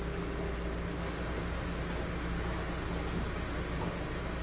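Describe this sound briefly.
Steady cabin rumble and hum inside a car of a Taroko Express TEMU1000 tilting electric multiple unit as the train rolls slowly to a halt.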